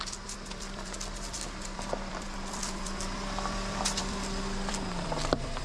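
A motor vehicle on the move: a steady engine hum that drops in pitch about five seconds in as it slows. Scattered short clicks and rattles sit over it.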